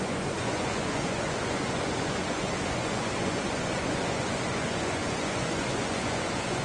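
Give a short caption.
Shallow mountain stream rushing steadily over rocks and a low weir.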